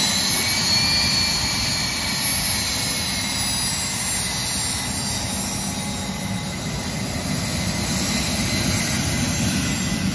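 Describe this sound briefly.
A Learjet 45's twin rear-mounted Honeywell TFE731 turbofans whine at taxi power.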